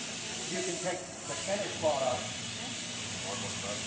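Lampworking bench torch burning with a steady hiss while a glass rod is held in its flame, with faint voices underneath.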